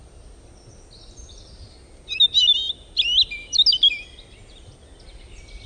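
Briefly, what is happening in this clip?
Songbirds chirping and trilling in short, high-pitched bursts separated by pauses, over a faint low hum.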